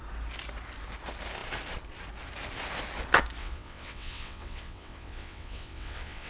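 Close-miked eating sounds: chewing crispy fried food, with scattered crackles and one sharper crunch or click about three and a half seconds in.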